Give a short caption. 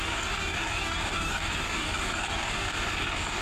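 Mahindra 575 DI tractor's four-cylinder diesel engine idling steadily at close range.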